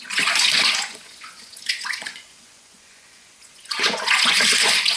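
Bathwater splashing as a hand scoops water over a kitten standing in a bathtub, in two loud bursts: one about half a second in and a longer one about four seconds in, with a smaller splash near two seconds.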